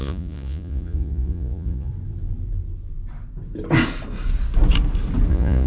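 Low, steady rumble of a lift car in motion, with two brief sharper sounds about three and a half and four and a half seconds in.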